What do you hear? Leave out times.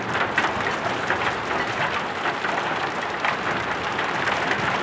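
Heavy thunderstorm rain falling on leaves and stone paving: a dense, steady hiss full of sharp drop hits.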